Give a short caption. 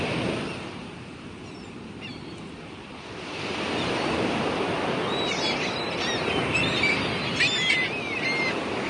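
Outdoor ambience.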